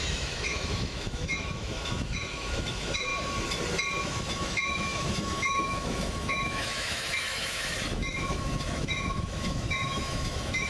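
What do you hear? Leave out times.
Metra diesel commuter train of bilevel gallery cars passing close by, its wheels and cars rumbling steadily over the rails. Grade-crossing warning bells ding at an even beat throughout.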